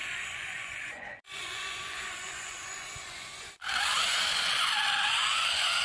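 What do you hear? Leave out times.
Small electric motors and gearboxes of plastic RC toy trucks whirring as they drive on sand, in several short stretches cut apart by edits.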